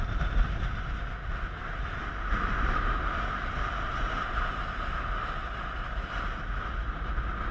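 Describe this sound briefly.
Wind buffeting the microphone, with a steady high whine running through it.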